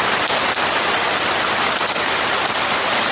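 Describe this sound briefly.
Steady heavy rain falling: an even hiss with scattered sharp drop clicks.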